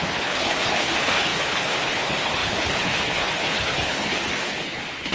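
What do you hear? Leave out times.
Heavy downpour.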